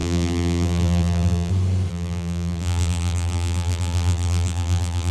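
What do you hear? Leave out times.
Supercharged LSA V8 running while the 6L80 transmission warms up for its fluid-level check.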